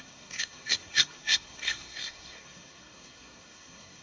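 A run of about six faint, sharp computer-mouse clicks, roughly a third of a second apart, starting about half a second in and ending a little after two seconds.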